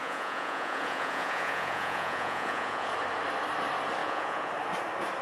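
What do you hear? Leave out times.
Articulated tram passing close by.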